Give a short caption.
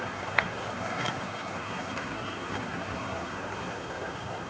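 Hyundai 140 crawler excavator's diesel engine running steadily as it digs and moves soil.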